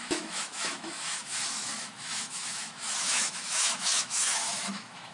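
Cloth rag rubbing soft furniture wax into a wooden tabletop in quick back-and-forth strokes, a dry swishing that grows stronger in the second half. A small knock sounds near the start.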